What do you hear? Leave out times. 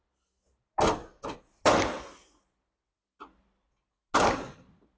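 Hammer blows knocking on car body metal, chipping away the paint that binds the front valance to the fender: about seven sharp, irregular knocks, each with a short ring.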